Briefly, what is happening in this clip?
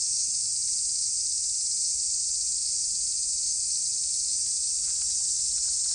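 Cicadas in a loud, steady, high-pitched chorus.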